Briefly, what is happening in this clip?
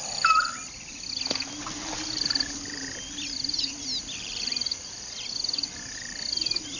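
Grassland insects.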